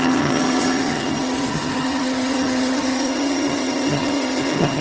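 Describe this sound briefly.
Electric pressure washer running, its motor and pump giving a steady hum while the water jet hisses against wooden fence boards.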